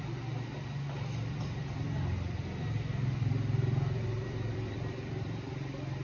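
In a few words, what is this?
vehicle engine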